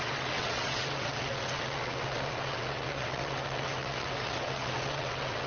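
Fire truck's engine running steadily at the scene: a constant low hum under an even hiss.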